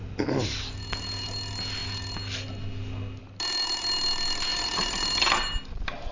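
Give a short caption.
Old-fashioned telephone bell ringing with a bright metallic jangle.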